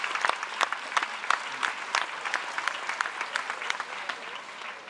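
Spectators applauding, many hands clapping, loudest in the first few seconds and fading out near the end.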